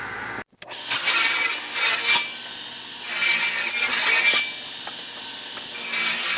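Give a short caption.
Delta table saw running, its spinning blade humming steadily.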